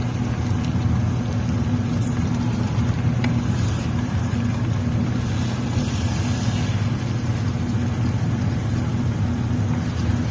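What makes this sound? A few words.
motor hum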